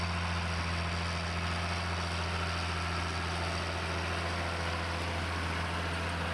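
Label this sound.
tractor engine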